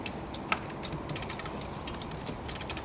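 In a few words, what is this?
ratchet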